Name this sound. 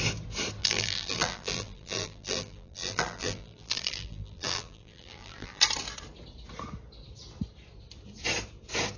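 spray paint can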